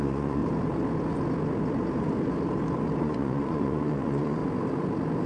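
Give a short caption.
Steady jet-airliner cabin noise in cruise flight: the even roar of the engines and rushing air heard from a window seat, with a faint steady tone running through it.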